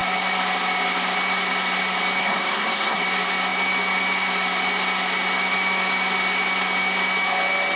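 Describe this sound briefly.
Electric countertop blender running continuously, pureeing a green tomatillo and serrano salsa with cilantro, onion and garlic.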